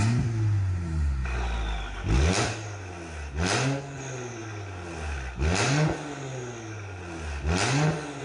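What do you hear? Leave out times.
Mercedes-Benz E400's twin-turbo V6 being blipped repeatedly through an aftermarket stainless valved exhaust: about a dozen quick revs, each rising sharply and falling back to idle, with the engine idling between them. Heard with the exhaust valve open (racing mode).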